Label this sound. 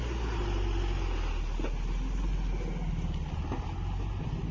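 truck engine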